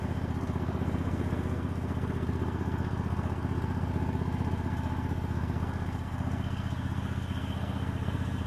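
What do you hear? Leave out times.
Craftsman GT6000 garden tractor engine running at a steady speed.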